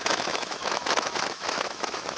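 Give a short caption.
Steady rush of wind and road noise over the microphone of a camera mounted on a motorcycle cruising along a highway, with no clear engine note standing out.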